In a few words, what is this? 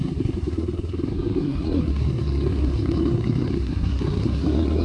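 motorcycle engine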